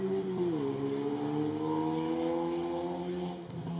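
Off-road 4x4 engine running hard under load; its note drops about a second in, then holds steady before easing off near the end.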